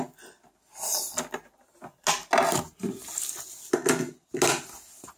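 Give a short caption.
Plastic felt-tip markers clicking and clattering as they are pushed one by one into their box, in irregular clusters of sharp knocks with short pauses between.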